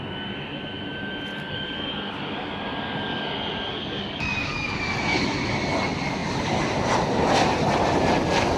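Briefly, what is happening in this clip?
F-35B Lightning II's Pratt & Whitney F135 turbofan running at taxi power: a loud rush with a steady high whine, broken by several abrupt cuts.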